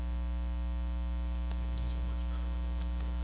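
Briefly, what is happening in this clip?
Loud, steady electrical mains hum, a low drone with a stack of higher overtones, with a few faint ticks scattered through it.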